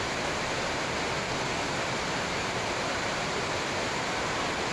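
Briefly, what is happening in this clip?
A steady, even rushing hiss that never changes, with no shuttle hits, footsteps or voices standing out.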